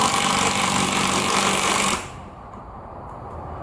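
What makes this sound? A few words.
power drill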